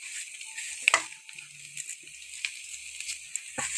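Shredded chicken for a pickle frying in a wok with a steady sizzle as chopped chillies are spooned in from a steel bowl. There is a single sharp click about a second in.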